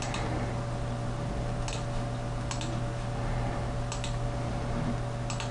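Computer mouse button clicking: five sharp clicks a second or so apart, each a quick press-and-release pair, over a low steady hum.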